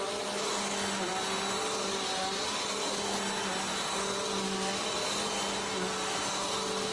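Vacuum cleaner running as it is pushed back and forth over carpet: a steady drone with a high whine, its low hum wavering briefly every second or two.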